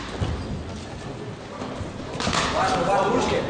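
Sharp slaps of strikes landing in a fight, one at the start and another about two seconds in, followed by a brief shout in a large echoing hall.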